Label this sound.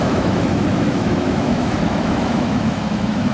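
fire engine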